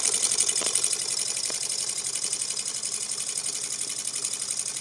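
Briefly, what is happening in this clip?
Homemade high-speed hybrid hot-air engine built from tin cans, running steadily with a fast, even mechanical clatter as its flywheel spins.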